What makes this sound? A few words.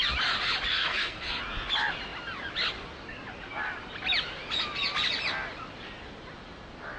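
bird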